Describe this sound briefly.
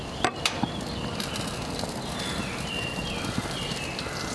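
Barbecue grill sizzling steadily as glaze and fat drip from chicken drumsticks onto the hot grate.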